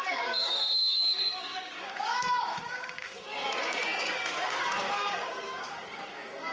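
Shouting voices of young players and spectators at a youth football match, with a short steady blast of a referee's whistle about half a second in.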